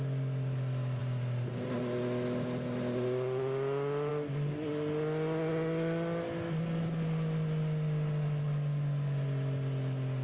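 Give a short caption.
Triumph Street Triple 765RS inline-three engine through a Scorpion Serket Taper carbon exhaust, under way.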